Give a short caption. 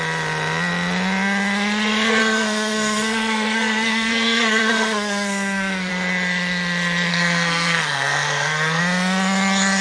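The small nitro engine of a radio-controlled buggy running continuously, its pitch holding steady between throttle changes and dipping several times as the throttle is eased off and opened again.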